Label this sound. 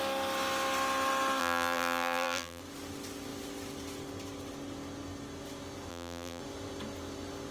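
planer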